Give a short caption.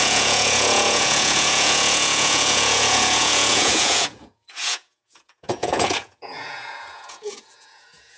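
Cordless reciprocating saw cutting through PVC drain pipe: a few handling knocks.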